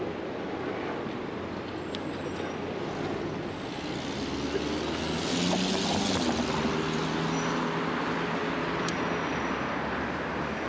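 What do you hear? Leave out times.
Downtown city traffic heard from a moving bicycle: a steady wash of road noise from passing cars.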